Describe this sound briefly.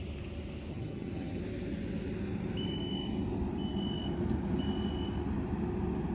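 Heavy farm machinery engine running steadily, with a back-up alarm beeping.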